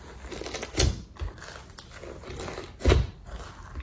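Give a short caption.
Hands squeezing, folding and kneading thick slime mixed with sequins and glitter in a glass dish, making irregular crackles and clicks as it stretches and presses.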